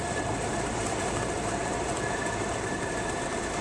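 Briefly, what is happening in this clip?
Cessna 172 Skyhawk's engine and propeller running at idle, heard from inside the cabin during the landing roll, with the wheels rumbling on the runway.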